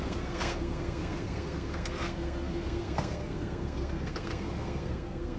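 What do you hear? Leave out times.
A motorboat's engine drones steadily under wind and water noise.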